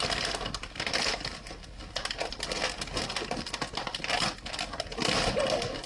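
Plastic Oreo cookie package crinkling and crackling as it is handled and opened, with one loud sharp crackle about four and a half seconds in.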